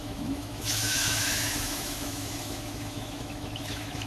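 Coconut milk poured into a hot kadai of fried, spiced vegetables, hissing loudly as it hits the pan about a second in, then dying down gradually to a gentle sizzle.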